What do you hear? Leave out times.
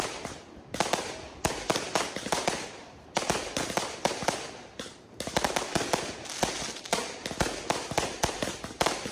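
Aerial fireworks going off in rapid succession.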